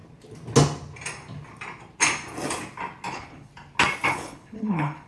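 Noodles being slurped from chopsticks in several short noisy sucks about a second or two apart, with light clinks of chopsticks against the bowl.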